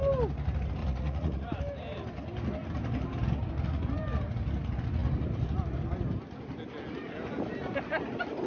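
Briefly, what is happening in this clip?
A car doing a tire-smoking burnout: the engine revs high.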